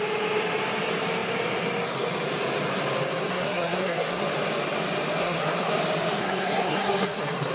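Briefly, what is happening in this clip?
Tractor-drawn vineyard sprayer running.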